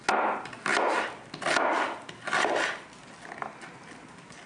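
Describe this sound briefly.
Wood fire burning in an open hearth, a steady low sound with a few crackles and clicks.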